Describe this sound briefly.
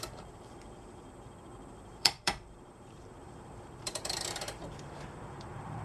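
Hand ratchet turning the forcing screw of a small puller that is pressing a tapered tie rod end out of the steering knuckle: two short runs of ratchet clicking, with two sharp metallic clicks between them.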